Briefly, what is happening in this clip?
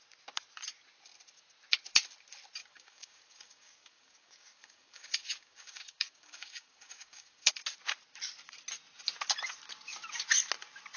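Kitchen knife cutting a peeled white onion on a cutting board.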